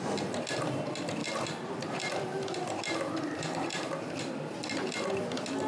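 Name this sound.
sewing machine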